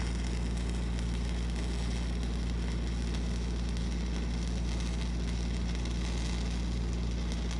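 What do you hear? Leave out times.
Stick welding arc crackling steadily as a downhill fill pass is run on steel pipe, with a steady low machine hum underneath.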